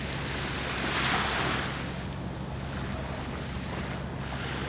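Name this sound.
wind and waves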